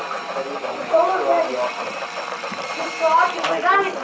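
Indistinct, high-pitched voices speaking or calling, growing louder in short rising-and-falling phrases during the second half.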